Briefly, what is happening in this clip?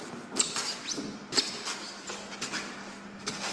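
Steady low hum of a workshop hall.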